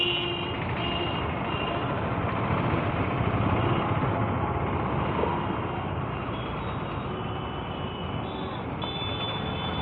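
Busy street traffic of motorcycles, auto-rickshaws and e-rickshaws running past as a steady din, with short high tones from horns or beepers at the start and again near the end.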